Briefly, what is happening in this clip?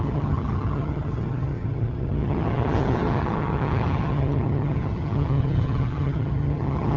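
Steady low outdoor rumble like road traffic, swelling and easing a couple of times.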